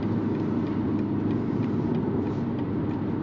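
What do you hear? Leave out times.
Steady road and wind noise inside the cabin of a BMW 220d xDrive Gran Coupe cruising at Autobahn speed, with the low hum of its two-litre four-cylinder diesel underneath.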